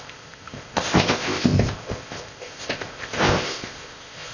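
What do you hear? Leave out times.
A cat diving and burrowing into a soft duvet, the bedding rustling in three bursts.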